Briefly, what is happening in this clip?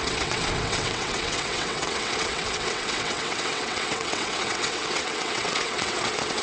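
Stick-welding arc from a Jasic ZX7-200 Pro inverter welder burning a 3.2 mm electrode on steel plate. It burns steadily and evenly without breaking, with a faint steady tone underneath.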